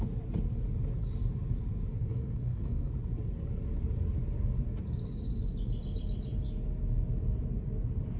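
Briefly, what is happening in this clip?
Car interior noise while driving slowly at about 20 mph: a steady low rumble of engine and tyres with a faint steady hum.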